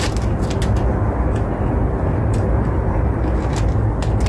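Steady low rumble of wind on the microphone, with a handful of short sharp crackles as a crisp packet is handled.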